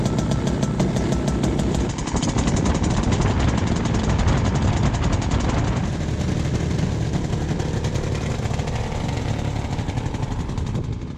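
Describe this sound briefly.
Small single-cylinder engine of an ultralight aircraft catching on a pull of the starter cord and running fast and rough with a rapid even beat, its propeller turning.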